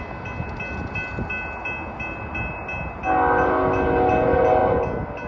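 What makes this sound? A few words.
crossing bell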